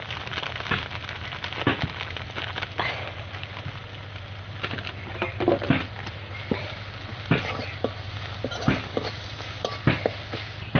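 Onions and spices sizzling in oil in an iron kadai, with a metal spatula scraping and knocking against the pan at irregular intervals as they are stirred.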